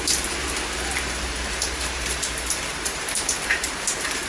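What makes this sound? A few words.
rain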